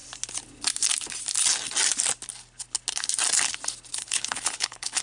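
Wrapper of an Upper Deck Goodwin Champions trading card pack being torn and peeled open by hand, crinkling and crackling irregularly.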